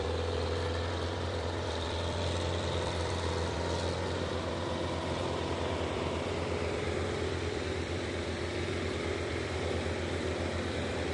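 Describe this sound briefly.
Belarus tractor diesel engines running steadily under heavy load, pulling a loaded sugarcane trailer in tandem; the exhaust is smoking black.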